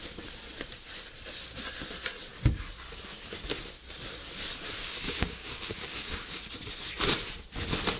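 Thin plastic wrapping rustling and crinkling as it is pulled off an oscilloscope by hand, with a soft thump just under two and a half seconds in.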